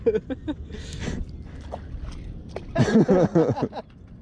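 Men's voices on a small boat: short unworded exclamations, the loudest about three seconds in, over a low steady rumble.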